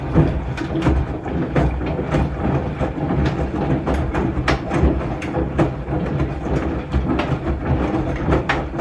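Siemens iQ300 front-loading washing machine during a wash: the drum starts turning right at the beginning and tumbles the wet laundry, with a low rumble and water sloshing and splashing in irregular knocks.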